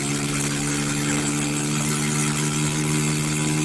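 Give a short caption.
Small motorcycle engine revving up and held at high revs while its rear tyre spins on the road in a smoking burnout.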